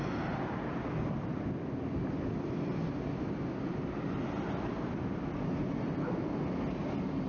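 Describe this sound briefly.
Eurotram light-rail trams running past on street-level track: a steady rumble of wheels on rail.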